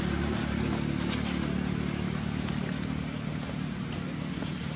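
A motor engine's steady low hum, even in pitch, fading away over the first few seconds and leaving only a faint hum.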